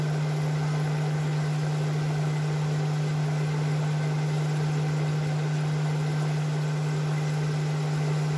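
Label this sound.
frying food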